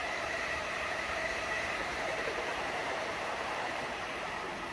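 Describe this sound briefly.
Long Island Rail Road M7 and M9 electric multiple-unit trains running past with steady rail and wheel noise.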